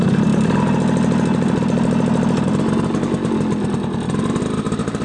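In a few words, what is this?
motorcycle engine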